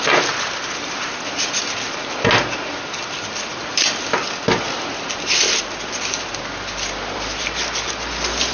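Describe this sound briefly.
Cut greenery, salal and dracaena leaves, rustling as it is handled and arranged, with scattered sharp snips and clicks of stems being cut with a knife.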